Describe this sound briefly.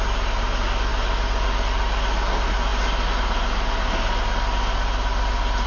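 Fishing boat's diesel engine running steadily: a deep, constant drone.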